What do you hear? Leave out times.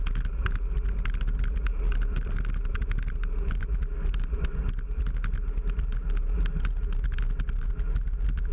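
Wind buffeting and road rumble on a handlebar-mounted GoPro while riding a road bike over rough, cracked asphalt, with steady rattling clicks from the bike and camera mount shaking.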